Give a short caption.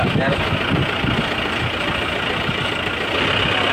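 Engine and road noise of a car driving, heard from inside.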